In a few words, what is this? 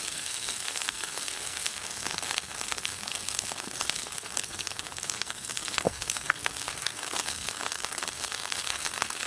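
frying steak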